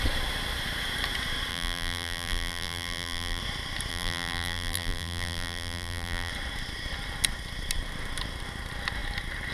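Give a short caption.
Riding noise picked up by a bicycle-mounted camera on a highway shoulder: a steady rush of wind and tyre noise with small rattling clicks.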